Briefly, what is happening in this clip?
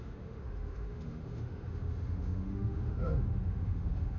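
Infiniti QX50's turbocharged four-cylinder engine heard from inside the cabin as the car pulls away and accelerates.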